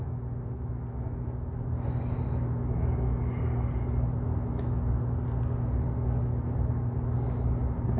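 Steady low hum with a faint background hiss, and a few faint small clicks of a metal pick and fingernail prying at an e-clip on a small compressor pump gear.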